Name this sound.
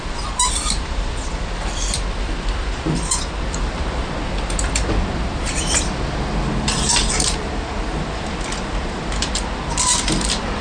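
clothes hangers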